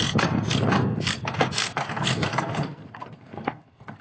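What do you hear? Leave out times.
Steel tie-down chain clinking and a chain binder clicking as the chain is tensioned on a trailer deck.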